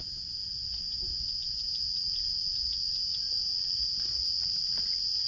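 Steady, high-pitched chorus of insects shrilling, slowly swelling in loudness, with faint scattered clicks.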